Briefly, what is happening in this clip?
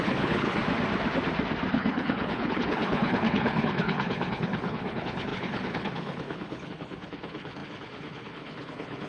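Helicopter in flight with the rapid chop of its rotor blades and the whine of its engine.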